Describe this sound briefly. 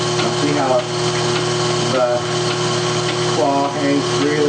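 Bucket milking machine running on a cow: the vacuum pump gives a steady motor hum with a few held tones while the teat cups are fitted and draw milk.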